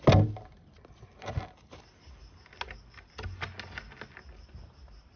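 A heavy wooden log post being handled: one loud thud about half a second in, a softer knock about a second later, then scattered light knocks and scrapes of wood.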